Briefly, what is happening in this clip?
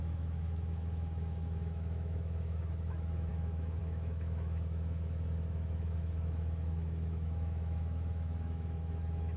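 Cessna 172's piston engine and propeller at takeoff power through lift-off and the initial climb, a loud, steady drone heard inside the cabin.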